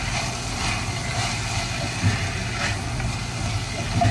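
Smoked sausage, onions, carrots, celery and garlic sizzling as they sauté in butter in a stainless saucepan, with the occasional scrape of a silicone spatula stirring them and a light tap against the pan near the end.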